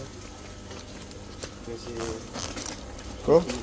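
Indistinct voices in conversation over a low steady hum, with one short loud vocal sound about three and a half seconds in.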